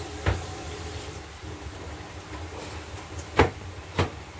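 Kitchen clatter: four sharp knocks of utensils or cookware, one about half a second in and three close together near the end, over a steady low background hum.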